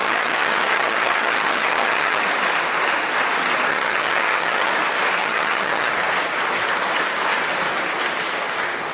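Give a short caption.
Audience and choir applauding.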